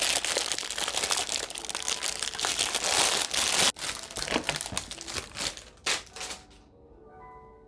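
Plastic packaging wrap crinkling loudly as it is pulled and torn off a set of circular silicone resin molds. It thins into a few separate crackles and stops about six and a half seconds in.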